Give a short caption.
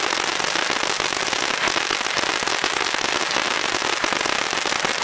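Helios Merlin 25 mm fountain battery burning.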